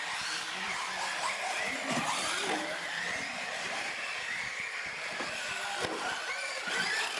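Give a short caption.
Several radio-controlled UTV models racing on a concrete floor: their motors whine, the pitch gliding up and down with the throttle, with tires squealing and a few sharp knocks.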